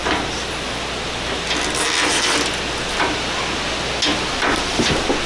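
Spline roller pressing screen spline into a window screen frame's channel. A scraping rub about one and a half seconds in, then several sharp clicks near the end as the roller works along the frame.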